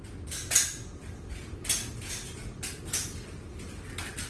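Rifle shots from several shooters on a firing line, coming at irregular intervals, the loudest about a second in, over a steady low background rumble.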